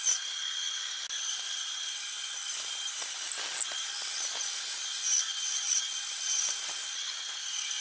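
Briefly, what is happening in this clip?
Benchtop bandsaw cutting through a thick wooden block along a curved traced outline: a steady high-pitched whine and hiss from the running blade in the wood, with a few sharp ticks.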